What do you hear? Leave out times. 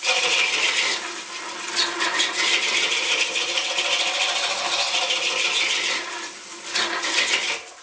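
A hollowing tool scrapes inside a log spinning on a wood lathe at about 425 rpm, refining the inner walls of a hollowed-log birdhouse.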